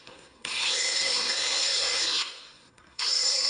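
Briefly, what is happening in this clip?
Cordless drill driver screwing steel pocket-door hanger brackets into the solid walnut lipping on a door's top edge.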